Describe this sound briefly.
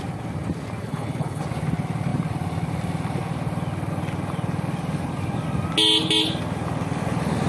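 Motorcycle engine running steadily while riding on a gravel road.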